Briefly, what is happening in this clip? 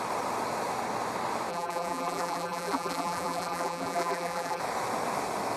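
Propane torch flame burning with a steady hissing roar while it heats an aluminum boat hull and melts an aluminum brazing rod into a pinhole leak.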